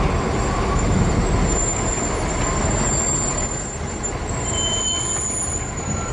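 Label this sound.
diesel locomotive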